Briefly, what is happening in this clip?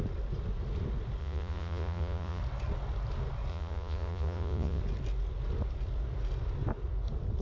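Wind buffeting a GoPro's microphone while cycling: a steady low rumble with scattered clicks and rattles.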